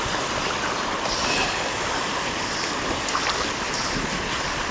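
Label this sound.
stream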